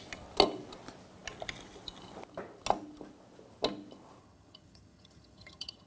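Light metal clicks and knocks as a 2005 Honda CRF450R's cylinder is eased down over the piston rings with the cam chain held up through it. A few sharper knocks come about a half, two and a half and three and a half seconds in, among fainter ticks.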